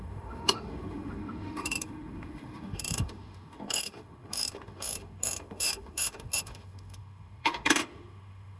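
Ratchet wrench clicking in short strokes, about two a second, as the bolts on a hydraulic pump bracket are loosened. There is a sharp knock about half a second in and a louder double knock near the end.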